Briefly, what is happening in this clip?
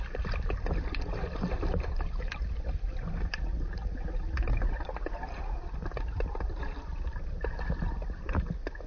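Underwater sound on a camera's microphone.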